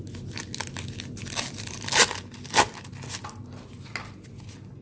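Wax-pack wrapper of a 1990 Pro Set football card pack crinkling and tearing as it is ripped open by hand, with three louder rips in the middle.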